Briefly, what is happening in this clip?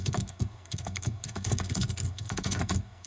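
Keyboard typing.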